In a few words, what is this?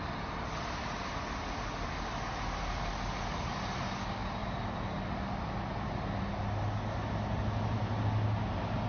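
diesel locomotive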